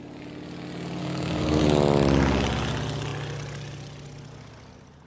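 A propeller airplane flying past: the engine drone swells to its loudest about two seconds in, drops in pitch as it passes, then fades away.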